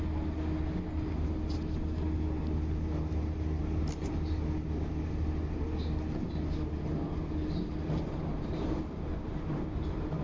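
JR Central 313 series electric train running, heard from on board: a steady low rumble of the running gear with a steady hum above it. The deepest part of the rumble drops away about halfway through.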